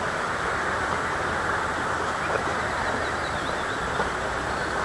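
Steady outdoor background hiss with faint bird chirps about three seconds in.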